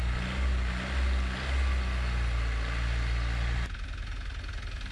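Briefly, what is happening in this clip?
A loud, low engine idling steadily.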